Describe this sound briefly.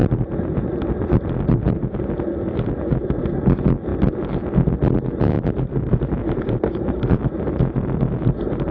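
Wind buffeting the microphone of a camera on a road bicycle during a ride: a steady, muffled rushing noise, broken by frequent small knocks and rattles from the road.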